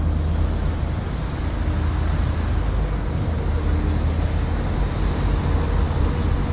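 Steady low rumble of road traffic, with a faint, even engine hum.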